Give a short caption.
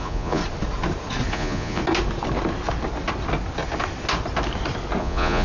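Small clicks, taps and rustles of an antenna cable being pushed behind plastic engine-bay trim.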